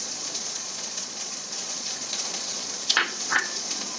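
Oil sizzling steadily in the pans as browned onion masala and okra fry, with two light knocks a little over two and a half seconds in.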